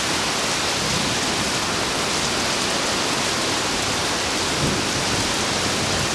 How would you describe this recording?
Thunderstorm, Sony ECM-MS907, Sony Hi-MD MZ-RH1